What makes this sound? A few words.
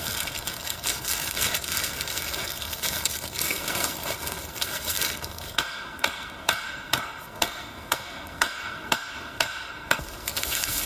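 hammering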